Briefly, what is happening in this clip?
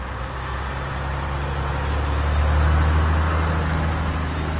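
Traffic on a wet road: cars passing with tyre hiss, and a long-hood semi truck's diesel engine.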